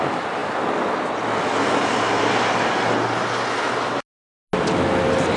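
Steady city street noise, with traffic and wind on the microphone. The sound cuts out completely for about half a second around four seconds in, then comes back as similar outdoor noise.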